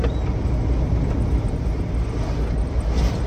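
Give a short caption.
A motor vehicle driving along a highway, heard with a steady low engine and road rumble.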